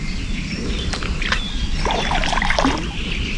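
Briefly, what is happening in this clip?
Fishing tackle handled while a hooked carp is played toward the landing net: scattered knocks and clicks over a low rumble.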